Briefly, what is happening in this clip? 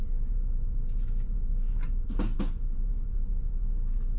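A city bus's diesel engine running steadily, with scattered clicks and rattles.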